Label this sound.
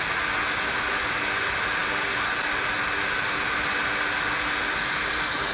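rotary tool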